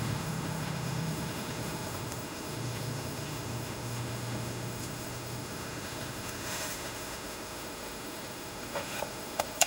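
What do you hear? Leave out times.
Cleaver chopping garlic and shallots on a wooden cutting board: a few single knocks.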